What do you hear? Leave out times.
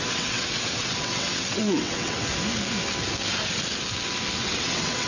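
Cheeseburger patty sizzling on a grill grate over flaring flames: a steady hiss of frying fat.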